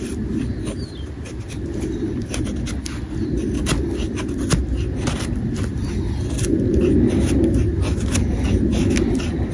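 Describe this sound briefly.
Knife carving feather sticks from firewood: quiet, irregular scraping strokes of the blade on the wood, with small clicks.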